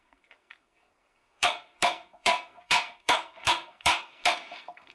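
Eight sharp metal-on-metal blows, about 0.4 s apart and starting about one and a half seconds in, each ringing briefly: tapping the steel leaf-spring pack of a Ski-Doo Alpine ski straight.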